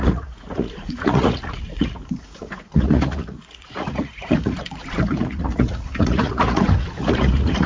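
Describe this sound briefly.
Wind buffeting the microphone and water sloshing against a small fishing boat at sea, in uneven gusts and slaps with no steady engine note.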